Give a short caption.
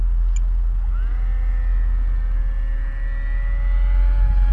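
Electric motor and pusher propeller of a Multiplex EasyStar RC plane whining overhead.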